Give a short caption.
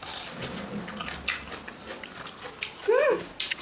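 Close-miked eating: spicy soup noodles slurped and chewed, with crisp crunchy bites of raw onion, many short wet mouth sounds throughout.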